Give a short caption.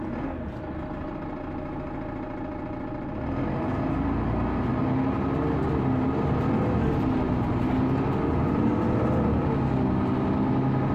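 Mercedes-Benz Citaro O530G articulated bus's diesel engine idling steadily.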